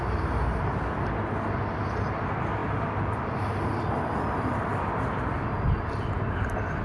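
Flour-coated chicken cubes deep-frying in hot oil in a wok: a steady sizzle and bubbling with a low rumble underneath.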